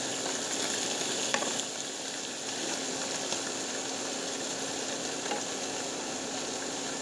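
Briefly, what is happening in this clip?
Whole galunggong (round scad) frying in hot oil with garlic and onion, a steady sizzle as more fish are laid into the pan.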